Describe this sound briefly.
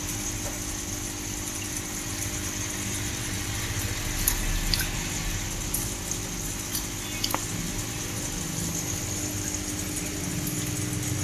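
Submersible internal aquarium filter running: a steady motor hum with water bubbling and trickling from its outflow, over a low rumble and occasional faint ticks.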